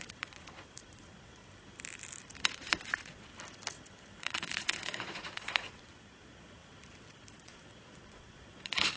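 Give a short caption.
Table knife sawing through crusty toasted bread of an avocado toast topped with a fried egg: crisp, crackly scraping crunches in four short bouts, with quiet pauses between.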